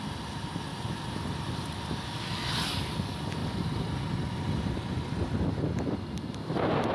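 Wind buffeting the microphone of a moving motorbike, over a steady low rumble of engine and road. A louder rush of noise swells briefly near the end.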